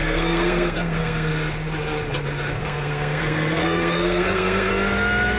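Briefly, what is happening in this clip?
Alpine A110 Cup race car's turbocharged four-cylinder engine heard from inside the cockpit, revs rising as it pulls out of a corner.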